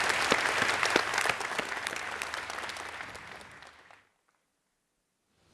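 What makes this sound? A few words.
audience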